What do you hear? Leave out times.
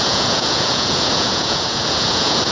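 Steady static hiss from an SDRPlay RSP1 software-defined radio receiver tuned to about 436.7 MHz: plain band noise with no satellite signal or data bursts to be heard.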